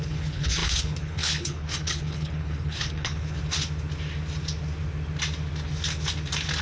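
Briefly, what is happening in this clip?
Scattered light clicks and crinkles of hands handling foil trading-card packs and cards, over a steady low hum.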